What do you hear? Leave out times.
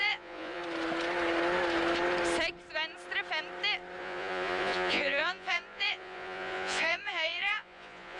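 Rally car engine pulling hard through the gears on a snowy stage.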